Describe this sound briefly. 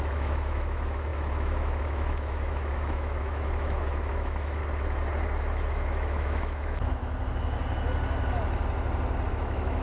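Heavy diesel dump truck engine running with a steady deep hum while the truck tips a load of rock and soil from its raised bed.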